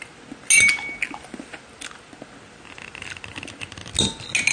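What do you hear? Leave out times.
Metal fork clinking against a ceramic plate: a handful of sharp clinks, some with a short ring, spread out with long quiet gaps between.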